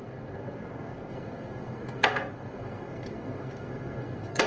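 Two sharp metallic clinks, about two seconds in and near the end, each ringing briefly, as the aluminum jig-head casting mold is opened and handled. A steady hum runs underneath.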